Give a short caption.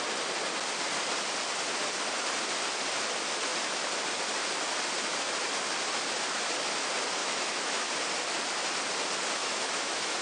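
Waterfall spilling over rocks and a rocky mountain stream rushing below, a steady loud rush of water with no let-up.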